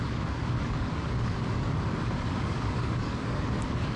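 Steady outdoor background rumble and hiss, heaviest in the low range, with no distinct events.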